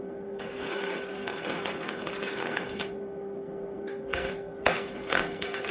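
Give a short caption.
MIG welder welding thin steel pieces together, the arc crackling in bursts.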